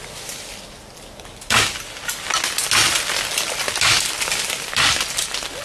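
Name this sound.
chopping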